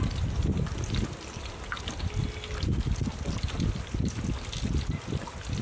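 Wet sloshing and squelching of marinated chicken pieces being dipped and turned by hand in a steel bowl of beaten egg, in short irregular splashes.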